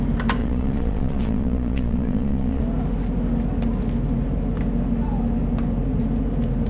In the fishing port, Traffic Sound
Zoom H2n MS +XY